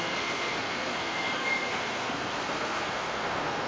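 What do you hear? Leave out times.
Steady outdoor rushing noise, even and unbroken.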